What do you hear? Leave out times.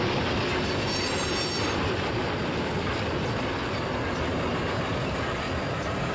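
A Shay geared steam locomotive's chime whistle sounds one long blast of several notes at once, its pitch dipping briefly a few times.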